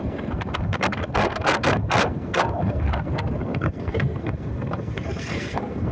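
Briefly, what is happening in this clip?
Wind buffeting the microphone on a moving motorcycle: a loud, gusty rush over road and engine noise.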